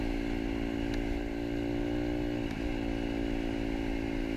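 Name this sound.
pit bike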